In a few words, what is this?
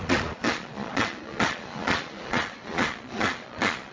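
dent repair tapping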